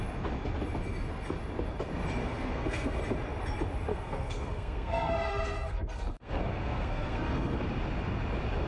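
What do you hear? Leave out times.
Nilgiri Mountain Railway toy train running, heard from inside a passenger coach: a steady rumble and rattle of wheels on rails.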